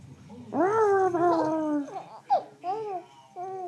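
A baby vocalizing: one long, high, falling call about a second in, then three short calls.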